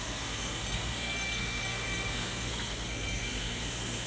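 Electric hair clippers running with a steady buzz during a flattop haircut.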